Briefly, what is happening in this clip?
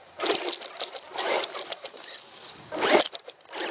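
Onboard sound of an RC car driving on dirt: the motor and drivetrain whir in repeated bursts as the throttle is pulled on and off, with the tyres scrabbling over loose dirt and grit.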